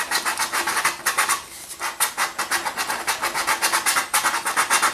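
Coarse sandpaper scraped in quick back-and-forth strokes over the plastic shoulder of a model rocket nose cone, with a short pause about two seconds in. The plastic is being roughed up to give super glue grooves to grip.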